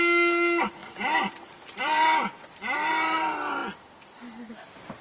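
A red deer stag (Cervus elaphus) bugling: one loud held call, then three shorter calls that rise and fall in pitch, the last about a second long, before it stops about four seconds in.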